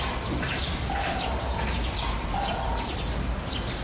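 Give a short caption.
Short bird calls repeating again and again over a steady low background rumble, with a few sharp knocks.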